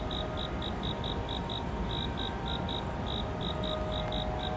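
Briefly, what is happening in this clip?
Insect chirping: quick high pulses at one steady pitch in groups of three or four, repeating over and over.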